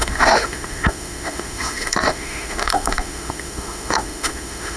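Hand handling a camera held in a swimming pool: fingers rubbing and knocking on the camera body, with a few sharp knocks, the loudest about three seconds in.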